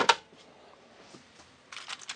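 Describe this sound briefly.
Hands handling parts of a 3D printer.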